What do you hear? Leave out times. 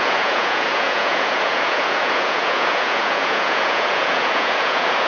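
Victoria Falls' falling water making a steady, even rushing noise.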